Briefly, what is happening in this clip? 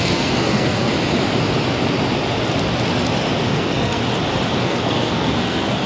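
Steady rush of turbulent water in the outflow below a hydroelectric dam running its generators.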